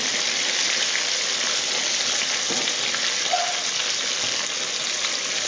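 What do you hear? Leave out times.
Small bream and crappie frying in hot grease: a steady sizzle that does not let up.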